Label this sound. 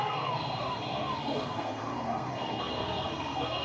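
siren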